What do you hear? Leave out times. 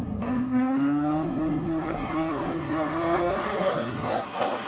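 BMW E30 sedan drifting.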